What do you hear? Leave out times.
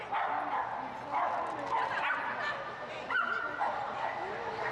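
Shetland sheepdog barking and yipping in short, high calls over and over as it runs.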